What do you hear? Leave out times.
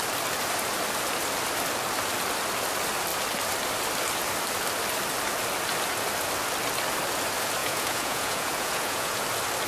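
Steady rain falling: a dense, even hiss of drops with faint individual drop ticks scattered through it.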